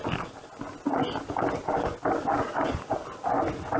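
Irregular run of short brushing and rustling noises, two or three a second, from an electric mountain bike ridden along a dirt singletrack through tall grass that sweeps against the handlebars and camera.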